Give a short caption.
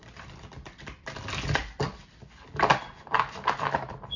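Tarot cards being shuffled and handled, making bursts of quick clicking and flicking.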